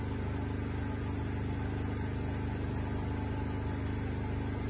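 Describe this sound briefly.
A pressure washer's engine running steadily with a strong low hum while a flat surface cleaner works the roof tiles.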